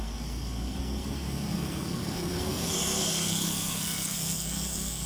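A motorcycle passes on the road: its engine and tyres grow louder to a peak about halfway through, then fade away.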